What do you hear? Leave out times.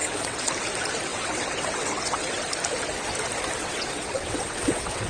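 River water flowing: a steady rush with scattered small splashes throughout.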